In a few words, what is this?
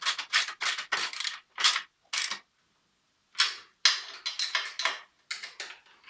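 ratchet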